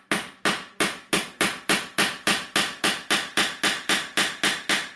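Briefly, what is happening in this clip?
Hammer driving a hand-forged steel drive hook in.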